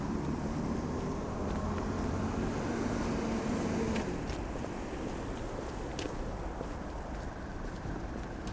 Lithuania, Utena, evening walk
walking through the city in the evening